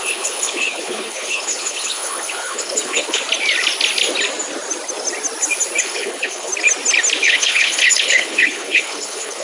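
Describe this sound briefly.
Nature ambience.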